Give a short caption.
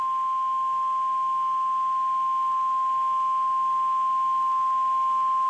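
NOAA Weather Radio 1050 Hz warning alarm tone sounding for the weekly test.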